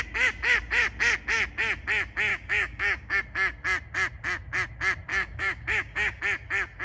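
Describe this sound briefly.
Hen decoy duck quacking: a few single quacks.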